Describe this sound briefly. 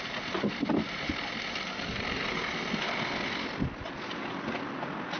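Wooden knocks and clatter as softwood battens are handled and set into a timber frame, with tools being put down, irregular throughout.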